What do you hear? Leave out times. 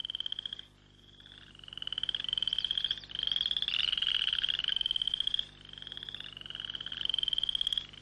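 Frogs croaking in a steady run of short repeated calls.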